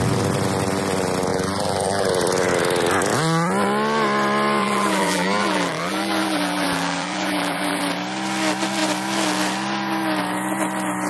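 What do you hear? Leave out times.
A Skag 52-inch mower's engine shuts off.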